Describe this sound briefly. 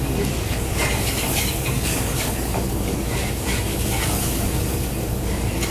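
Metal whisk stirring and scraping melted butter and brown sugar around a cast-iron skillet, over a steady low sizzle from the hot pan.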